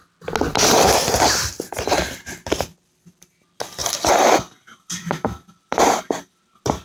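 A child playing with Lego figures: a series of short, crunchy hissing bursts and sharp plastic clicks with silent gaps between them, the loudest clicks about half a second in.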